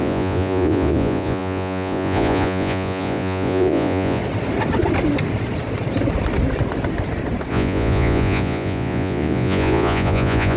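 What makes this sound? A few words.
pigeon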